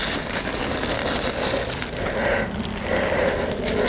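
Rustling and crinkling of the tent's thin nylon rain-fly fabric as the vestibule door is rolled up by hand, a continuous crackly rustle.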